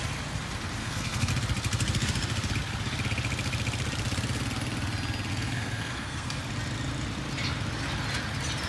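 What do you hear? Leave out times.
Diesel locomotive working as rear banker on a loaded coal freight train, its engine a steady low drone with track noise. Motorcycle engines pass close by at the level crossing.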